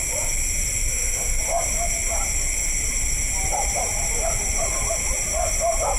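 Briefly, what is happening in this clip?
Night insect chorus of crickets and cicadas, a steady high drone in several layers.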